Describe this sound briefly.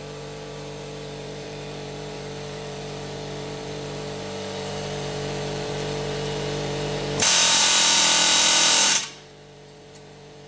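Pneumatic air hammer with a pointed chisel bit hammering on a steel steering knuckle around the hub bearing, driving the bearing loose.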